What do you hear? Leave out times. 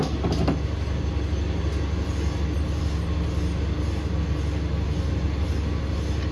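A steady, low mechanical drone of machinery running.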